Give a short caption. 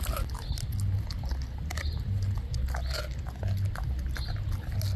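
Dog chewing and crunching a raw lamb shank and ground beef in quick, irregular bites.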